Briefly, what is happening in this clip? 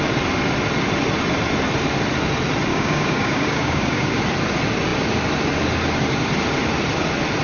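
Bench grinding wheel running steadily, with a small metal Barlow pocketknife part held against its edge and being ground.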